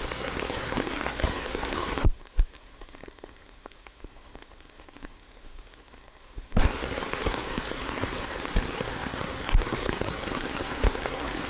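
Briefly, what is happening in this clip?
Hiss and crackle of an old film soundtrack, dotted with small clicks.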